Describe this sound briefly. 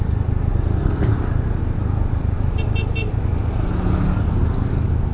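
Motor scooter riding along, its engine running under a steady low rumble of road and wind noise.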